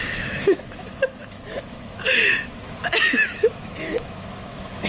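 A person's voice making three short, high-pitched vocal sounds, near the start, about two seconds in and about three seconds in, with no words.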